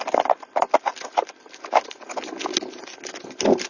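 Shaving-cream slime being stirred and squeezed by hand as activator is worked in: an irregular run of sticky clicks, crackles and squelches.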